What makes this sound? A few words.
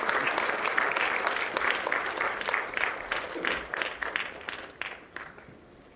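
audience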